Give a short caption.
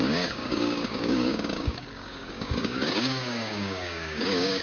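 Dirt bike engine being ridden hard, the revs rising and falling over and over as the throttle is opened and closed.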